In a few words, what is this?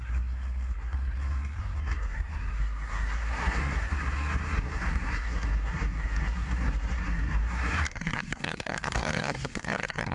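snowmobile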